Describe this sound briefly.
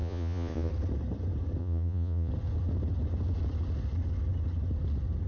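Boat engine running with wind buffeting the microphone.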